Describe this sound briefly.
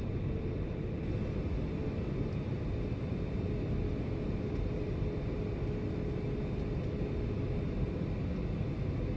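Airliner cabin noise in flight: the steady rush of engines and airflow heard from a window seat, with a faint steady hum through much of it.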